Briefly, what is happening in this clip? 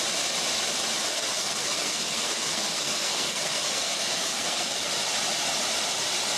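Small forest mountain brook rushing steadily, its water splashing over a low weir and running down across stones.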